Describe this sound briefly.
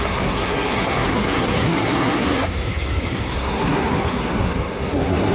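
Ocean surf breaking and washing up on a pebbly beach, swelling and ebbing with each wave.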